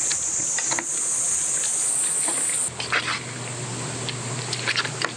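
Chopsticks mixing cooked noodles in a small camp cup, with scattered light clicks and wet stirring. A steady high insect chirring runs underneath and stops suddenly about two and a half seconds in, giving way to a low hum.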